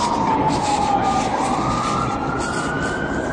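A siren wailing slowly. Its pitch falls for about two seconds, then rises again, over a steady background hiss.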